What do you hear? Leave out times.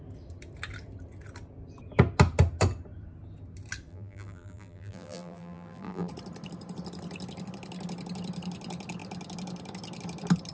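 An egg tapped sharply against the rim of a glass bowl in two quick clusters of knocks.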